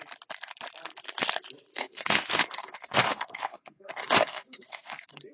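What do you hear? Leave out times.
Plastic shrink wrap and a foil card pack being torn and crinkled as a sealed Topps Supreme football card box is opened, in several separate bursts of ripping and rustling with quieter handling between.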